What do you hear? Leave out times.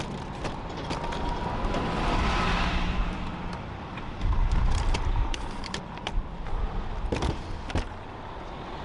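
Street noise beside a car: a steady low traffic rumble.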